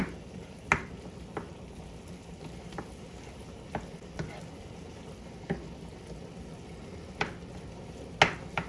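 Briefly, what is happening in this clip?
Wooden spatula scraping and tapping against a nonstick skillet as it stirs and breaks up ground turkey sausage, over a faint steady sizzle of the meat slowly browning. The strokes come at irregular intervals.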